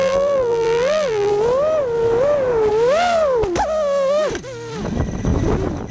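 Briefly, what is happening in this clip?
A small radio-controlled model's electric motors whining.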